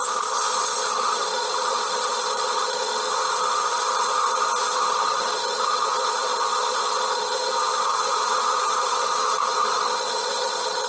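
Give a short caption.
Atlas metal lathe running with a steady hum.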